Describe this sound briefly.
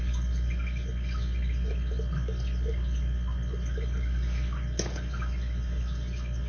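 Light scattered ticks of a lock pick working the pin tumblers of a pin-tumbler challenge lock with a KW1 keyway, over a steady low hum.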